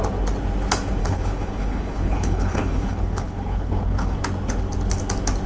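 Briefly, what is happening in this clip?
Typing on a computer keyboard: irregular, scattered key clicks over a faint low background hum.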